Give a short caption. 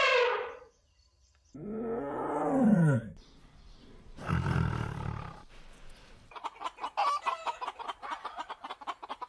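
A run of different animal calls, one after another with short gaps.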